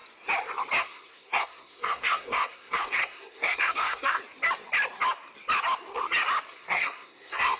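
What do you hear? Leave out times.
Several dogs barking and yipping in an excited, aggressive chorus at a snake they have surrounded.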